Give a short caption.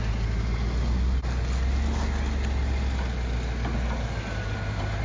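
Hummer H3 4WD's engine running steadily at low revs as it crawls up a rock step.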